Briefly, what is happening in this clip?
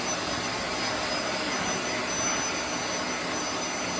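World Dryer SLIMdri (L-971A) hand dryer triggered by its hand sensor.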